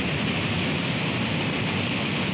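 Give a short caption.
Strong wind blowing through the leaves of trees: a steady rushing noise.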